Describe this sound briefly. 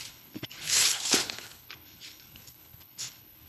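Cardboard and paper packaging crinkling and rustling in irregular bursts as a cat bites and paws at it, with a few sharper scrunches.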